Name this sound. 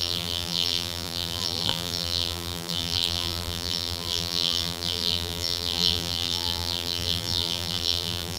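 chirping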